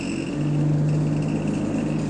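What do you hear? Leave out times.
Alexander Dennis Enviro200 bus driving, heard from a rear seat in the saloon.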